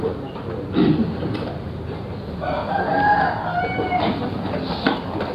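A rooster crowing once: a single drawn-out call of about a second and a half, near the middle. A brief low vocal sound comes before it, about half a second in.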